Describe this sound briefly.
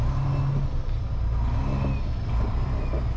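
Freightliner day-cab semi truck's diesel engine running as the truck drives slowly, heard from inside the cab. The low engine rumble rises and falls several times.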